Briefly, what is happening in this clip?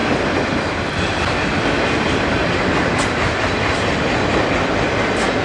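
Freight train cars rolling past on the rails: a steady, loud rumble of wheels with scattered clatter of wheel clicks over rail joints.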